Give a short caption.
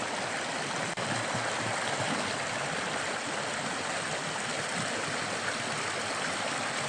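Small mountain creek rushing and splashing over rocks and low step-downs in a steady wash of water.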